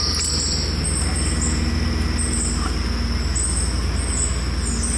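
Insects chirping outdoors in short repeated high-pitched groups over a steady high hiss, with a steady low rumble underneath.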